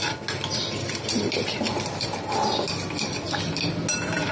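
Metal spoon stirring a wet spice marinade in a glass bowl, with irregular clinks and scrapes of the spoon against the glass.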